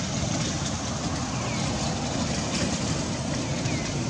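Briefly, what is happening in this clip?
Steady low rumbling background noise, with a few faint short downward-gliding chirps.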